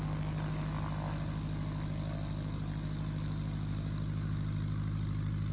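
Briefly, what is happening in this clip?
Light single-engine propeller aircraft running steadily at high power.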